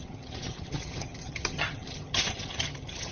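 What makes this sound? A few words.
plastic bag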